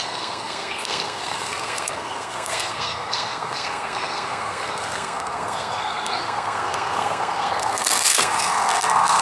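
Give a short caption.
Rural outdoor ambience.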